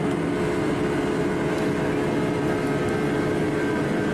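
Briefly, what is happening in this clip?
Boeing 757-300 jet engines at low taxi power, heard inside the passenger cabin as a steady drone with a few constant whining tones over it.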